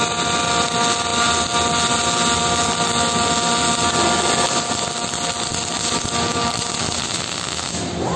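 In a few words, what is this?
welding arc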